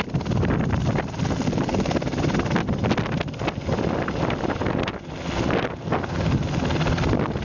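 Enstrom 480B helicopter lifting off and hovering low: its turbine engine and main rotor running at take-off power, with wind buffeting the microphone.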